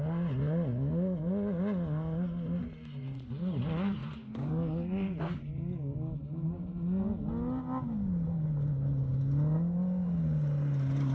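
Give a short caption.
Off-road racing UTV engine revving, its pitch rising and falling again and again as the throttle is worked over rough desert terrain.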